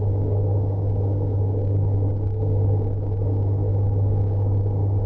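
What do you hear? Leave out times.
Aquarium pump running with a steady, loud, low hum and a rougher buzz above it.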